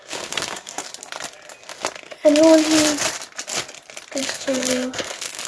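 Rustling and crinkling handling noise close to the microphone, with two short voiced sounds, the louder one about two seconds in and another near the end.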